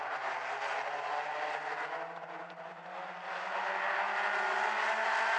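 A pack of mini stock race cars running together around an oval, many engines at once. The sound dips briefly around the middle, then swells louder as the pack comes closer.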